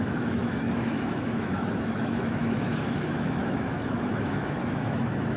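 Steady din of city street traffic, engines running without a break.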